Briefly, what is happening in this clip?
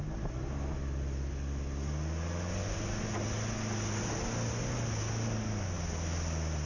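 Land Rover 110's engine working under load while driving through mud and standing water. Its pitch rises and falls several times as the throttle is opened and eased off, over a steady wash of water and mud noise.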